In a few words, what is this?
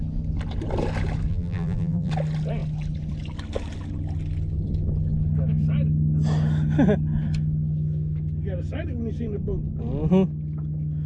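boat motor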